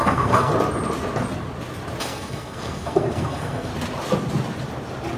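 Bowling alley din: balls rolling down the lanes and pins clattering, loudest in the first second, with scattered sharp knocks after.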